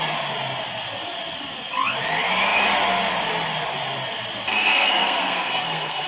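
Electric sewing machine motor running with a whine, driven through a newly repaired foot pedal that now works. The whine jumps up and rises in pitch at the start and again about one and a half seconds in, then surges once more about four and a half seconds in, easing off a little between surges.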